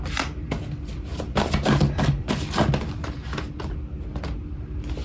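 A stack of handwritten paper index cards being handled and shuffled in the hand: irregular light clicks and rustles of paper.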